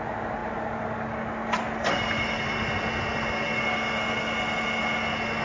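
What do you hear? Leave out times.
1967 Niigata 2UMA milling machine running under its electric motors: a steady hum with a low tone and a higher whine.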